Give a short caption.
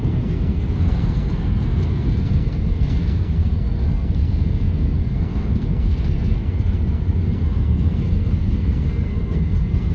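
Freight train of covered hopper wagons rolling past close by: a steady, loud low rumble of steel wheels on rail, with occasional faint clacks.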